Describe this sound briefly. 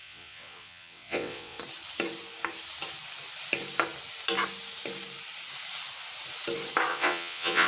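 Grated carrots sizzling in a hot metal kadai while a metal ladle stirs them.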